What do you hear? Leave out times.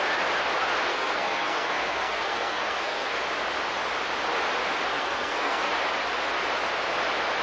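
Steady static hiss from a CB radio receiver on an AM channel, with no voice on it.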